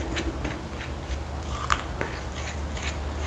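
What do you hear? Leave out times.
Spoon stirring a flour-and-cream cookie dough in a glass bowl.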